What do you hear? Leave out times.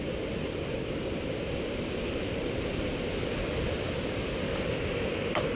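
Steady rushing noise of wind and the sea surf below.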